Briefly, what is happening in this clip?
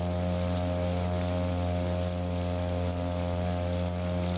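Boat motor running at a steady speed, a constant low hum with many even overtones that does not change pitch.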